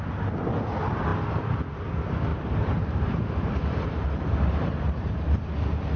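Freight train of autorack cars rolling past, a steady rumble of steel wheels on the rails.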